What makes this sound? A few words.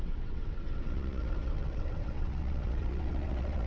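truck engine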